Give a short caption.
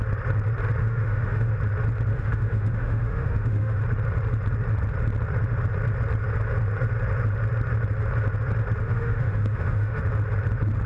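Steady, loud wind rush and low rumble buffeting a handlebar-mounted action camera as a road bicycle descends at speed.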